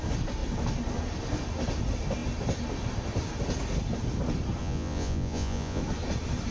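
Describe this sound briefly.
Train running along the track.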